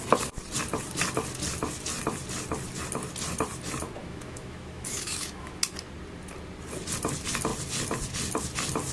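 Stone roller of a sil-nora grinding stone rolled and scraped over the rough stone slab, grinding mustard seeds, poppy seeds and chillies into a paste, with the loose seeds then pushed together by hand on the stone. A busy run of irregular gritty scrapes and clicks.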